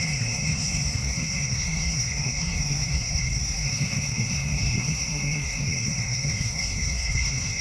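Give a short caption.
Steady chorus of night-singing insects, a continuous high-pitched drone at two pitches.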